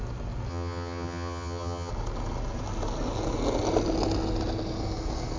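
Electric motor and propeller of a foam RC model F-16 jet taxiing on the runway at low power during a ground test: a thin whine with a hiss that swells about two and a half seconds in and eases near the end, over a steady low rumble.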